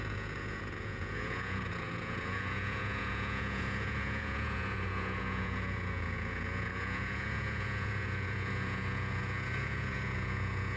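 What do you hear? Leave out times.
Paramotor engine and propeller running in flight, its pitch rising and falling as the throttle changes.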